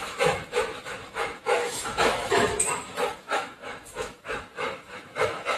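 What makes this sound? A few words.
dog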